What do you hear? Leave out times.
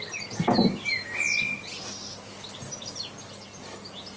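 Small birds chirping repeatedly in the background.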